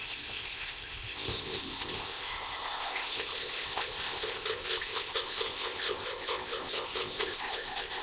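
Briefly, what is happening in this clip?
Pancake batter sizzling in melted butter on a hot flat-top griddle.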